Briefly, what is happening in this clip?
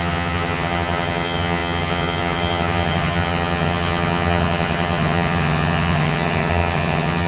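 John Deere 410 backhoe loader's engine running steadily.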